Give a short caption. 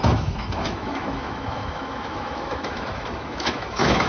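Autocar automated side-loader garbage truck pulling up to the curb: engine running.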